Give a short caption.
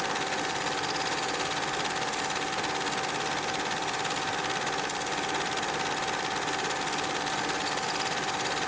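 Steady mechanical whirr with a constant high-pitched whine over an even hiss, never changing in level.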